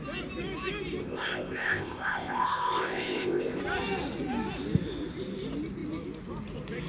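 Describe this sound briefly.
Several voices of football players and sideline spectators calling and talking over one another across an open pitch.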